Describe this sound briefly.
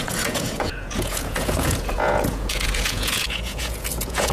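Cloudy water poured off a round metal tray onto a stone slab, running and trickling. Later, a knife cutting meat from a beef leg on a metal tray, with scattered short knocks and scrapes.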